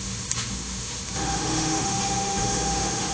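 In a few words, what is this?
hot air station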